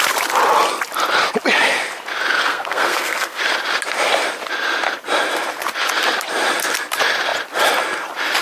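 Footsteps and rustling of a person walking with the camera, with irregular clicks and bumps of handling noise.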